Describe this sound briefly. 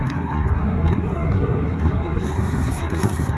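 A motor runs with a steady low hum throughout.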